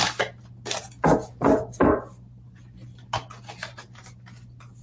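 A deck of oracle cards being shuffled and handled: a quick run of card strokes and taps, the loudest three between one and two seconds in, then a few faint clicks.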